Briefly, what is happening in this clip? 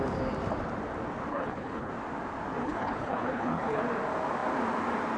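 Urban street ambience: steady traffic noise with indistinct voices, slowly getting quieter.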